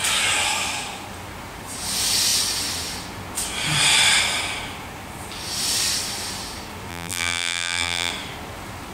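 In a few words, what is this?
breathing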